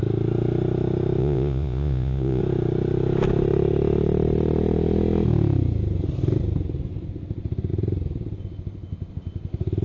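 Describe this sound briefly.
Yamaha R15 V3's single-cylinder engine, through an aftermarket exhaust, pulling at low speed. The engine note eases off and picks up again several times as the throttle is closed and reopened.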